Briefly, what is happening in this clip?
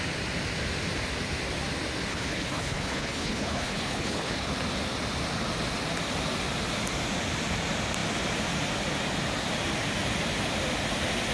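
Steady rushing of a river flowing through the canyon below, with wind buffeting the microphone.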